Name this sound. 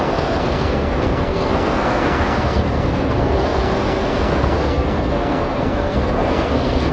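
jet ski engine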